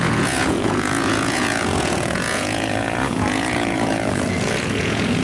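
Several 250cc motocross bikes racing, their engines revving up and down at different pitches and overlapping.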